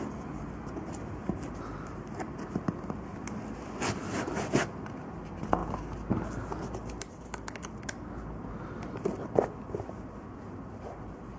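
Paper packaging and a suede slipper being handled: crinkling and rustling with scattered light clicks and taps. The loudest rustling comes about three and a half to four and a half seconds in, with another sharp rustle near the end.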